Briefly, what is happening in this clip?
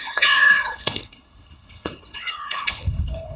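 Stray tabby-and-white cat meowing loudly over and over: about four long meows that rise and fall in pitch, with shorter, lower mews between them.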